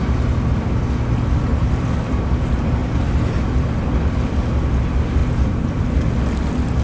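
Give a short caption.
Steady low drone of a river boat's engine, even and unchanging, with a faint higher hum and a wash of wind and water over it.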